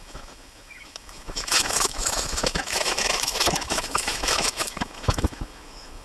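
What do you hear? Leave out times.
Work boots stepping on a concrete floor, with irregular knocks and taps.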